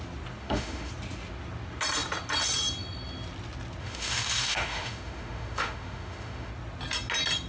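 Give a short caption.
Scattered rustles, clicks and knocks as a bunch of chives is handled out of its plastic tray onto a wooden chopping block.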